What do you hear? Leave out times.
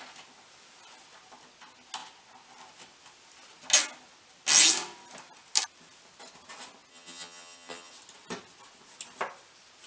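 Red wire fishing-rod holder being zip-tied onto a wood-framed board: scattered knocks and rubs of handling.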